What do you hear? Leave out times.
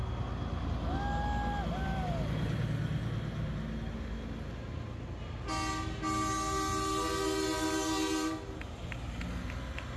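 Semi trucks rumbling past at low speed while their drivers blow air horns.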